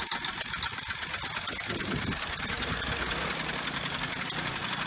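Small engine of a homemade motorcycle built from a wooden utility pole, running with a rapid, even beat as the bike moves off.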